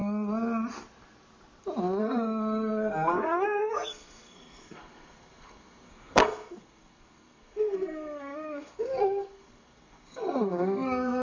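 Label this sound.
dog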